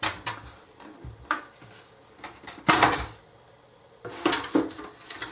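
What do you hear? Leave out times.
Plastic rear case of a Macintosh Classic II being pried and pulled off by hand: irregular clicks, knocks and scrapes of plastic on plastic.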